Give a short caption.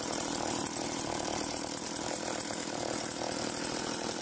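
Husqvarna 340e two-stroke chainsaw engine running at idle.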